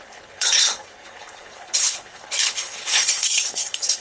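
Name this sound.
spoon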